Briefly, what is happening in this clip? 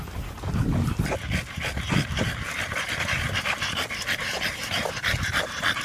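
Two pit bulls and a French bulldog panting as they walk on leash, a sign that the dogs are tired.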